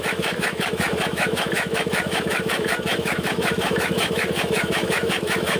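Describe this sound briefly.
Small petrol engine running steadily with a fast even beat, belt-driving a flywheel chaff cutter (toka) that is chopping green fodder.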